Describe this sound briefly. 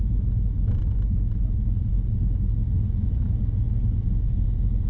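The twin piston engines of a Cessna 310 running at low taxi power, heard inside the cabin as a steady low rumble.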